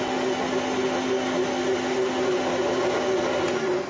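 Electric mixer grinder (mixie) running at speed with a jar of cold milk, a loud steady motor whir with a steady hum. Near the end it is switched off and starts to wind down.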